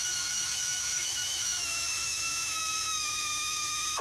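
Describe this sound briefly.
Die grinder with a carbide burr bit, a high whine run in three bursts with a few short blips: cleaning out pin holes in the cylinder mount that were deformed by welding.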